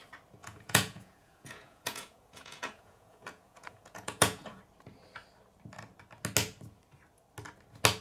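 K'nex plastic connectors and rods clicking as they are snapped together and set down on a wooden tabletop. The clicks are irregular, about five sharp ones a second or two apart among many fainter ones.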